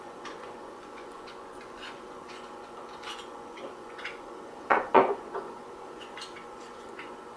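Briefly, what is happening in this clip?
Light clicks and taps of tableware being handled.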